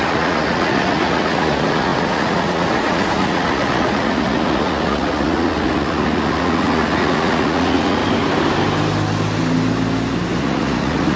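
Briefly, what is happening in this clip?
Vintage trucks, including a bonneted Scania-Vabis, driving past one after another.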